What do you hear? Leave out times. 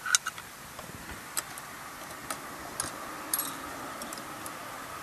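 Scattered light metallic clicks and ticks of hands handling the carburetor linkage on a small lawn mower engine with its cylinder head off.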